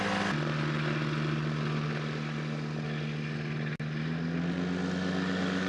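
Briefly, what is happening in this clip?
A Dominator gyroplane's engine and pusher propeller running steadily on the ground.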